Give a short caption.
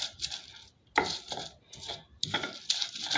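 Garlic cloves being crushed on a silauta, a flat grinding stone, with a round hand-held stone pestle.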